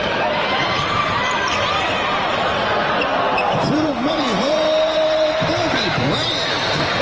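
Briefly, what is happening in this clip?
Live basketball game sound: steady arena crowd noise with a ball bouncing on the hardwood court.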